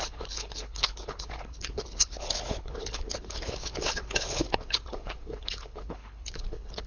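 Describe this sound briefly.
Close-miked eating sounds: wet chewing and crunching of rice and stir-fried cabbage, with many quick clicks and scrapes of wooden chopsticks against the bowl.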